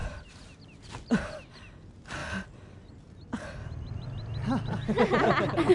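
A man's heavy, pained exhales, four of them about a second apart, with small birds chirping. From about four seconds in, several people's voices and chuckling come in.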